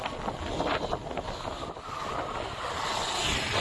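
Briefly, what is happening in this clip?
Wind buffeting the microphone on a moving vehicle, with a steady motor rumble underneath.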